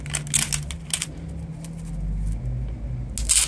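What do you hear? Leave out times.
Light handling sounds of tweezers, pins and paper strips on a foam pinning board: scattered small clicks and rustles.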